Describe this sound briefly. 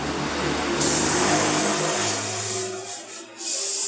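A motor vehicle's engine approaching and passing, its note dropping as it goes by.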